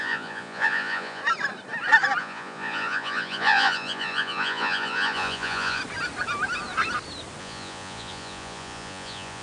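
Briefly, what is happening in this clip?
A flock of greater white-fronted geese calling.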